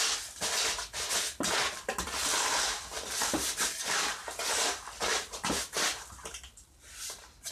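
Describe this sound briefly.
Gritty scraping and crunching of a wet cement-and-gravel mix being stirred and scooped by hand in a plastic basin.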